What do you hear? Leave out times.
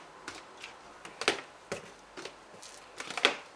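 Spice jars and plastic shaker tubs set down one after another into a plastic basket.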